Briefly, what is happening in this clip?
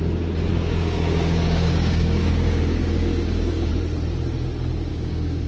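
Electric drill running, its whine dipping and rising in pitch as it bores a hole through the car's plastic front panel beside the number plate.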